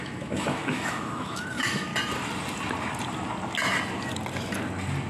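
Metal spoon clinking and scraping against a plastic bowl while instant noodles and rice in broth are stirred together, with a few sharper clinks about two seconds apart.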